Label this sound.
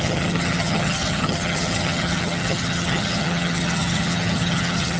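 aircraft engine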